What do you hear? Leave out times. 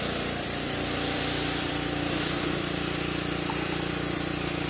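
Pressure washer running steadily.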